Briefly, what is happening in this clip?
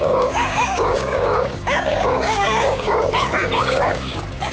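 Saint Bernards and a Pekingese growling and yipping in play while tugging on a rope toy.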